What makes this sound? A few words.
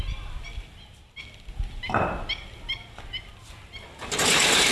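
rolling shutter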